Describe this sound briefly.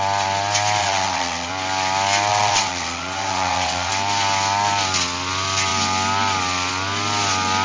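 Yasuka backpack brush cutter running steadily while cutting grass and weeds.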